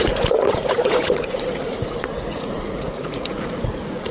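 A hand splashing in shallow river water among stones, with several sharp splashes in the first second and a half, then the steady trickle of the river flowing over the rocks.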